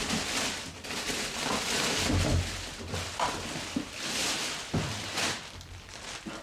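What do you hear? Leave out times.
Clear plastic bag rustling and crinkling as it is pulled off a robot vacuum's charging base, with a few dull knocks of the base being handled.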